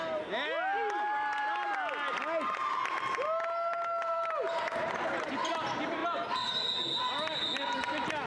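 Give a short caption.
Basketball dribbled on a hardwood gym floor during play, with voices calling out over it, in a large gym.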